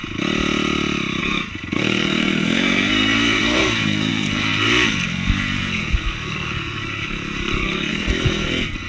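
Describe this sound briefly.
Honda CRF250R motocross bike's four-stroke single-cylinder engine running hard, the throttle shut off briefly again and again and the revs sweeping back up each time. Occasional sharp knocks from the bike over the rough track.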